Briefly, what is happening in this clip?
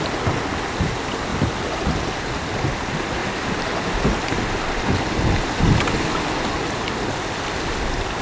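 Cliff Geyser erupting: a steady rush of jetting and splashing hot water. A few brief low thumps break through.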